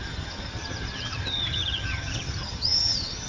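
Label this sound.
bird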